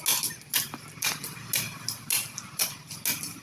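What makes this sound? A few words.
hoe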